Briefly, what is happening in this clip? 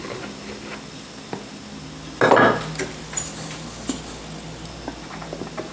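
Cut wooden vise parts handled and knocked lightly on a wooden workbench, a string of small clicks and clatters.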